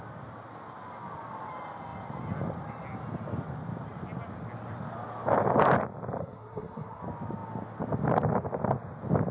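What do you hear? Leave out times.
Body-worn camera picking up wind on its microphone and street noise, with faint rising and falling tones and several loud bumps and scrapes against the microphone.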